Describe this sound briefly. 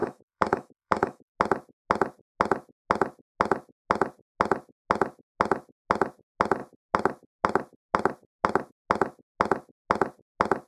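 Horse hoofbeats at a walk.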